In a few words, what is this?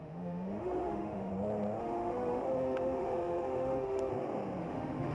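rally car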